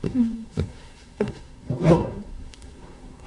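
Footsteps on a hard indoor floor, about two steps a second, as a person walks up.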